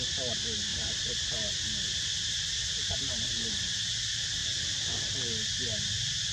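Steady, high-pitched insect chorus droning without a break, with faint voices talking underneath.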